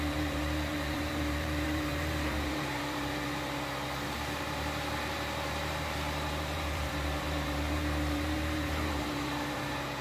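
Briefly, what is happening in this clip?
Hot-water extraction carpet cleaner running steadily, its vacuum drawing air and water up through the wand as it is worked over an area rug. The drone holds a steady whine.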